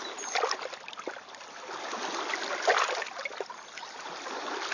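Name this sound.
river water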